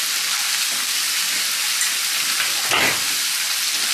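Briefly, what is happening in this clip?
Large shrimp frying in oil in a pan, a steady sizzle.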